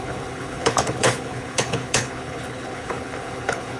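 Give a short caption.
Irregular small clicks and taps of metal parts and hand tools being handled on a Sony TC-200 reel-to-reel deck's tape transport during disassembly, some in quick clusters. A steady fan hum runs underneath.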